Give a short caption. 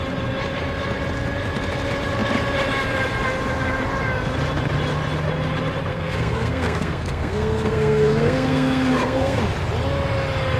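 Radio-controlled model jet ski's brushless outrunner motor, on a 4S LiPo with a flex-shaft drive, whining steadily as it runs on the water. Its pitch dips and climbs back several times as the throttle changes.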